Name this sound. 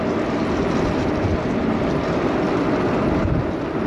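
wind noise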